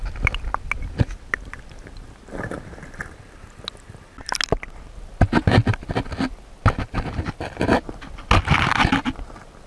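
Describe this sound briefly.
Muffled sound from a camera held underwater in a stream: irregular scrapes, clicks and knocks against the stones.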